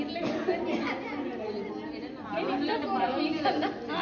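Several people chattering at once, with voices overlapping.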